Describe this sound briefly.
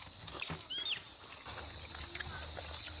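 Steady high-pitched insect chirring, with scattered short chirps and small clicks over it.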